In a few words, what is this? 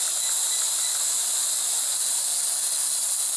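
quadcopter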